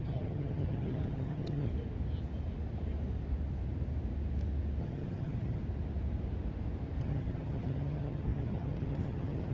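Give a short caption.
Steady low outdoor rumble with faint voices of players now and then, and a few light knocks.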